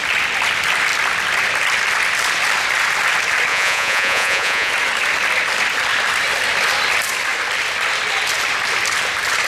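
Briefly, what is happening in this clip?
Crowd applauding steadily.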